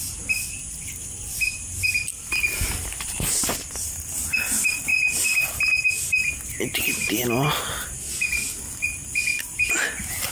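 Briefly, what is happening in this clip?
Outdoor ambience among weeds: a steady high insect drone.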